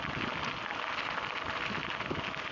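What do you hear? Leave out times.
Mountain bike rolling over a dirt and gravel trail: a steady crunch and crackle from the tyres, with many short clicks and rattles.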